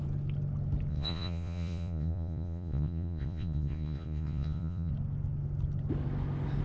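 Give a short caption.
Sailboat's inboard engine running with a steady low hum.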